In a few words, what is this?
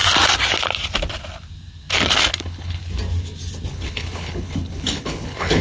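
paper packet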